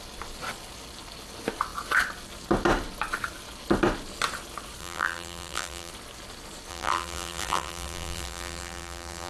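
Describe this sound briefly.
Wooden spatula stirring sour cream into a skillet of cooked macaroni and ground beef, with soft squishing and a few sharp knocks of the spatula against the pan.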